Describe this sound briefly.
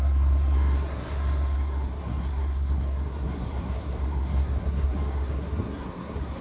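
Wind buffeting the microphone: a low rumble that swells and dips in gusts.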